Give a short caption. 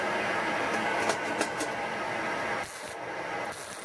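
A steady mechanical whir from shop machinery.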